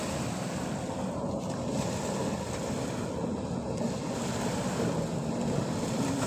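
Shallow waves washing onto a sandy beach: a steady hiss of surf that swells and eases every second or two.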